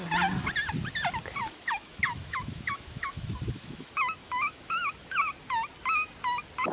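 An animal calling in a rapid series of short, pitched calls, about three a second, each with a hooked or curling shape; near the end a sudden rush of noise like wind on the microphone takes over.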